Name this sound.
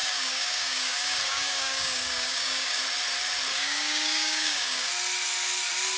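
angle grinder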